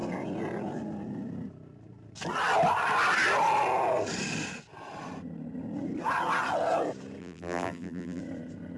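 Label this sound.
cougar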